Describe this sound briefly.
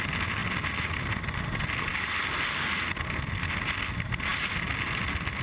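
Freefall airflow rushing over a jumper's helmet-mounted camera: a loud, steady rush of wind noise with a low rumble, unbroken throughout.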